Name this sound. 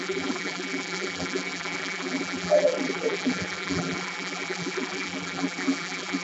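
machine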